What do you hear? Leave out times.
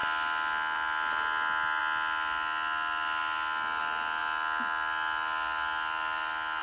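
Small cordless battery-powered airbrush compressor running continuously with a steady, high-pitched buzz while the airbrush trigger is held open and spraying paint, with a light hiss of air. It keeps running without a break under continuous air draw.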